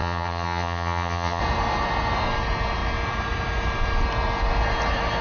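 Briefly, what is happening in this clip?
A 1500-watt electric heat gun running steadily on high, its fan motor holding one constant tone over a blowing rush.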